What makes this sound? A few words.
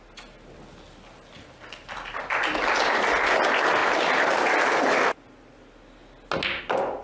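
applause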